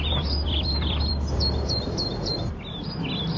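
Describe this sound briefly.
Birds chirping in quick, repeated short calls over a low, steady rumble like a vehicle engine.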